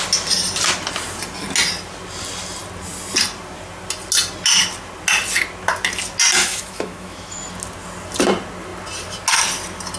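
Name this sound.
spoon and bowl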